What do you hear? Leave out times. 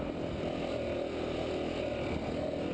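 Honda XR400 dirt bike's single-cylinder four-stroke engine running at speed on a trail ride, its note rising and falling with the throttle.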